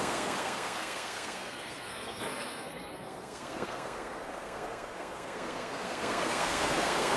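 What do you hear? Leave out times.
Small waves breaking and washing up a sandy beach.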